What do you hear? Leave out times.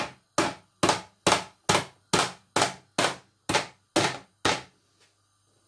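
Wooden rolling pin pounding a raw chicken breast flat on a wooden chopping board.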